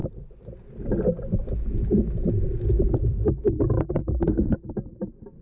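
Muffled underwater noise from a speargun-mounted camera housing, with many short knocks and scrapes as the gun is handled and the camera rubs against the diver's neoprene wetsuit, thickest in the second half.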